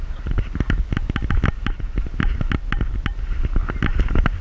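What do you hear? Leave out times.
Rubbing and contact noise from a camera strapped to a dog's back: dense, irregular sharp clicks and knocks as the mount shifts with the dog's movements, over a steady low rumble.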